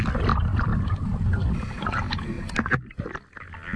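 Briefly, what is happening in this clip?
Underwater water noise picked up by a camera in a waterproof housing on a speargun as it moves through the water.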